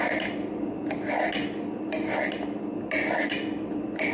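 Kitchen knife slicing through a cucumber on a plate: a rasping cut with repeated sharp clicks where the blade strikes the plate.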